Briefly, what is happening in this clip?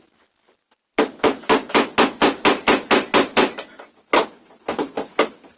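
Hammer driving cable staples into a wooden frame to fasten electrical cable: a few quick taps.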